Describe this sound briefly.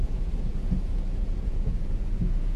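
Steady, deep rushing of floodwater pouring over a stream bank in a torrent, mixed with heavy rain.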